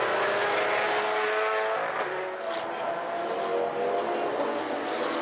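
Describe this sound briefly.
Race car engines accelerating out of a corner one after another, their pitch climbing through each gear and dropping back at the upshifts, with several engines overlapping at times.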